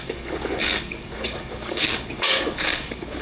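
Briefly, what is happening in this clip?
Wine being sipped and slurped in the mouth at a tasting: a series of short sucking slurps as air is drawn through the wine.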